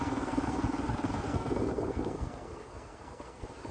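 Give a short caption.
Motorcycle engine running steadily while riding along a dirt road.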